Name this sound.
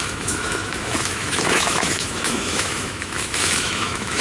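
footsteps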